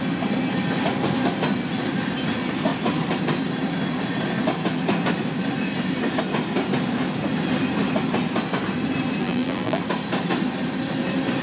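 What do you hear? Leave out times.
Covered hopper cars of a grain train rolling past at steady speed, their wheels clattering in a rapid, unbroken clickety-clack over a steady rumble.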